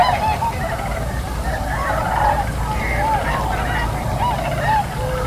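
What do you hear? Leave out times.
A large flock of geese calling: many overlapping honks and yelps in a continuous chorus over a steady low rumble.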